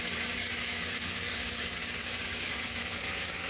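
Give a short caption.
Steady hum and hiss of running machinery.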